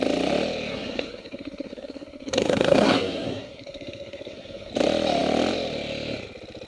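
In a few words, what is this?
dirt bike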